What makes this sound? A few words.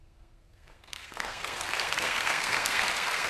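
audience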